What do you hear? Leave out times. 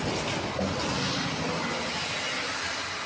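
Manchester Metrolink Bombardier M5000 tram rolling slowly along street track.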